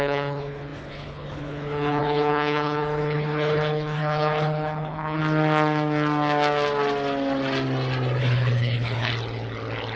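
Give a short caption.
Custom-built MXS-RH aerobatic monoplane's piston engine and propeller running at high power through aerobatic manoeuvres. Its pitch repeatedly swoops up and down as the plane passes and turns.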